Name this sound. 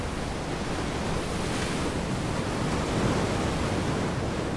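ocean waves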